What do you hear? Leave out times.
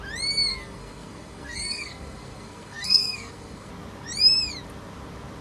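Newborn kitten mewing.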